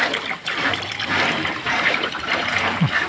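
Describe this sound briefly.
Milk squirting into a bucket as a dairy cow is hand-milked: a steady run of short, hissing squirts.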